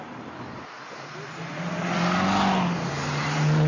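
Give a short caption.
Car engines accelerating hard.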